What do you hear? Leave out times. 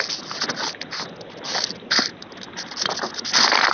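Footsteps crunching and rustling through dry leaf litter and wood debris.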